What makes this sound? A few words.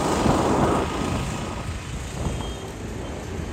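wind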